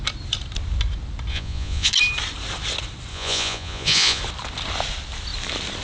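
Metal tent-pole sections clinking and clicking as they are handled and fitted together: several light clicks, then a loud ringing clink about one and a half seconds in and another loud clank about three and a half seconds in.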